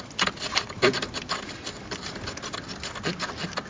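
Primary clutch puller being threaded into the primary clutch of a Can-Am ATV with a hand tool: a run of light, irregular metal clicks and small scrapes, several a second.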